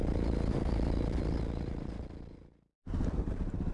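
Motorcycle engine running at road speed, heard from the rider's seat with wind rumble on the microphone. The sound fades out over about half a second, drops to silence briefly around three seconds in, then a motorcycle engine comes back abruptly with a steady, regular beat.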